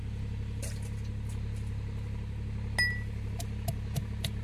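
Green chillies being pounded in a hamandista, a metal mortar and pestle: one clink with a brief metallic ring about three seconds in, then a quick run of light knocks, about four a second, over a steady low hum.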